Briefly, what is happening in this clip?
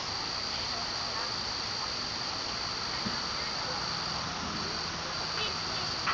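Crickets chirring.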